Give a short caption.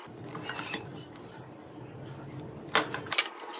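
Small clicks, taps and scrapes of hands handling a phone's circuit board and multimeter test probes.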